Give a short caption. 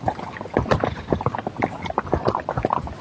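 Hoofbeats of a ridden horse on a trail.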